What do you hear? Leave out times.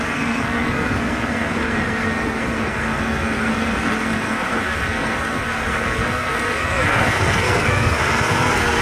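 Motor of a 3D-printed mini snow blower on a remote-control snowcat, whining as it throws snow, its pitch dipping and rising as the load changes.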